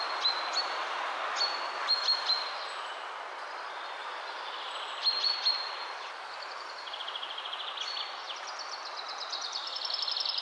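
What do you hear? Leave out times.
Hot oil sizzling steadily as strips of dough deep-fry in a wok.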